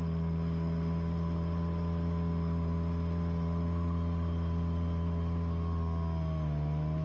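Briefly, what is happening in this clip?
Yamaha 5 hp outboard motor running steadily at full throttle.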